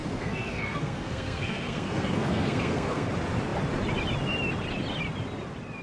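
Surf washing up on a sandy beach, a steady rush of breaking waves, with birds calling now and then over it; it fades out near the end.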